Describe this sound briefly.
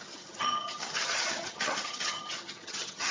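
Stemmed wine glasses being set on a cabinet shelf.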